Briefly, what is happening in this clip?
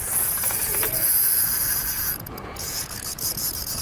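Spinning reel being wound on a slow retrieve of a crankbait: a steady mechanical whirr from the rotor and gears.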